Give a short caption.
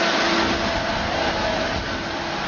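Twin jet engines of a Boeing 777-200 running at high power as the airliner rolls on the runway.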